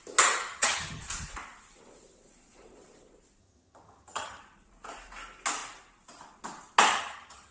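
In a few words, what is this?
artificial Christmas tree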